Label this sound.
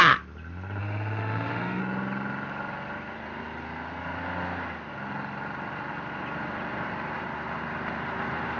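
car engine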